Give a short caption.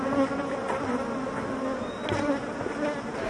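Honeybees buzzing around opened wooden hive boxes, a wavering drone.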